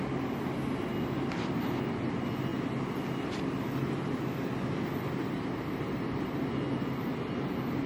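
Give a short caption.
Steady hum of a Metro-North M8 electric train standing at the platform.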